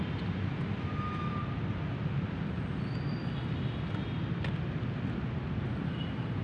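Steady low outdoor rumble of background noise, with a few brief high chirps about one and a half, three and a half and six and a half seconds in.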